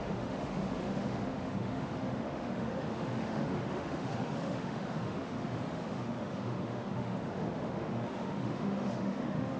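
Steady rushing of wind and harbour water on the microphone, with a faint low hum underneath.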